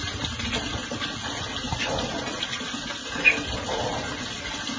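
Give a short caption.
Water running and splashing steadily.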